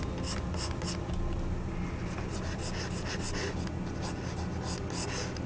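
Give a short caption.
Pen stylus scratching on a drawing tablet in runs of quick, short sketching strokes with brief pauses between them, faint over a steady low hum.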